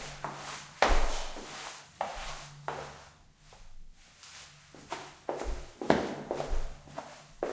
steps staircase
Walking up and down the stairs of an apartment building, recorded with a pair of AKG C391B's.
apartment, building, feet, footsteps, reverberant, staircase, stairs, stairway, steps, tiles, walk